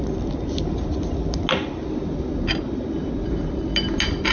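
A few light clicks and taps from a glitter container being handled over a glass bowl, one sharper click about one and a half seconds in and a quick run of small taps near the end, over faint room noise.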